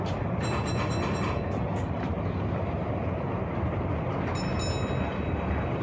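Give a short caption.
Model trains running on a model railway layout: a steady running rumble over the track, with several short, high metallic clinks scattered through it.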